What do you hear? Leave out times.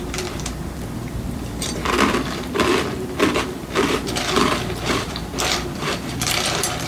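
A spoon stirring crunchy cereal in a bowl of milk, making irregular clicks and scrapes.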